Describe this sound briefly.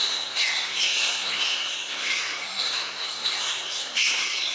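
Many athletic shoes squeaking again and again on a sports-hall floor as players shuffle and jump, with a few sharp footfalls.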